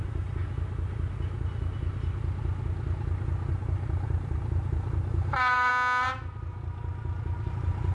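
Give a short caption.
ČSD class 751 diesel locomotive hauling a freight train: its six-cylinder diesel engine runs with a steady low beat, growing louder as it nears.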